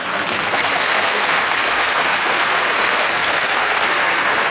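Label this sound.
audience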